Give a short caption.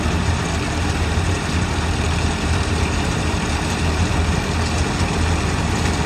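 Eicher combine harvester running steadily as it cuts a standing grain crop: a deep engine hum under the clatter of the cutting and threshing machinery. It grows slowly louder as the machine comes closer.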